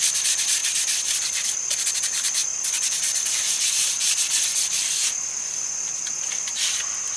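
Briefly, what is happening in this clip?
Scotch-Brite scouring pad scrubbed in quick back-and-forth strokes over a hockey mask.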